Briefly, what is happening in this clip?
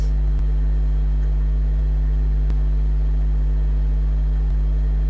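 Steady low electrical hum with a buzzy edge that does not change, with a couple of faint clicks.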